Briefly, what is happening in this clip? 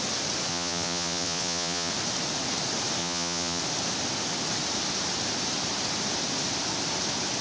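Muddy floodwater rushing past in a steady, unbroken flow of water noise.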